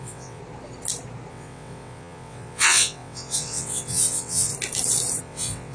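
Crinkling and rustling of a shrink-wrapped box set's plastic packaging being handled, starting about two and a half seconds in with one short, louder rustle, then faint, crackly crinkling.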